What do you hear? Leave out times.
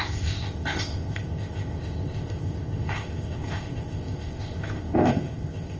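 Scattered clinks and knocks of objects being handled over a steady low hum.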